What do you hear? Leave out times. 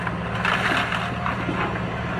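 Excavator grapple crushing wooden pallets: wood cracking, splintering and snapping in many sharp cracks.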